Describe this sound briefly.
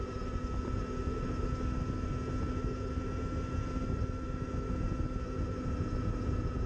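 Energica Ego electric motorcycle's motor and drivetrain whining over wind and road noise.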